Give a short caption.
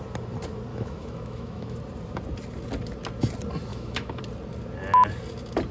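Clicks and taps from working a DeWalt cordless drill and a self-tapping screw against a camper trailer's steel frame, over a steady low hum.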